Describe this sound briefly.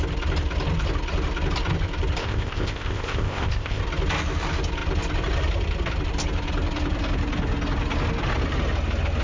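UTB Universal U445 tractor's diesel engine running steadily while driving, heard loud from inside the cab, with a few sharp clicks now and then.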